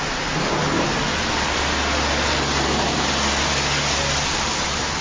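Steady rushing of falling water. A low drone rises and fades away in the middle.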